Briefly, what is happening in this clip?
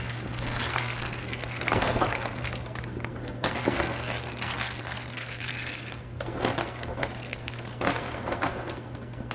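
Dry long-grain rice pouring from a plastic bag into a plastic storage bin: a rushing, crackling hiss of grains that swells in several surges, with the bag crinkling.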